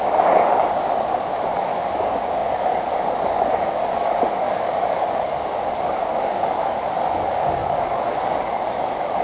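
Shallow river running over stones, a steady babbling rush with a few faint ticks.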